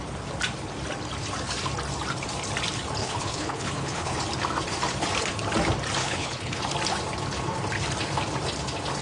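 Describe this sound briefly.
Water trickling and dripping steadily from soaked, freshly dyed cloth held up to drain, with a few sharp clicks now and then.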